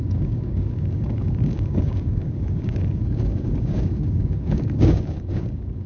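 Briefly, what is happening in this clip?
Car driving slowly on a wet road, heard from inside the cabin: a steady low rumble of engine and tyres.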